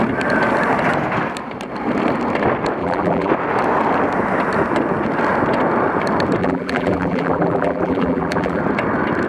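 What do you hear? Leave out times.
Wind buffeting the bike-mounted microphone and riding noise as a bicycle climbs.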